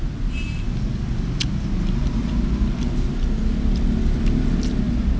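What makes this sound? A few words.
traffic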